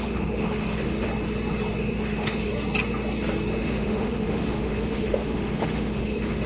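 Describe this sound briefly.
Soft close-up eating sounds, chewing a grilled cheese sandwich and a sip of juice through a plastic straw, over a steady low electrical hum.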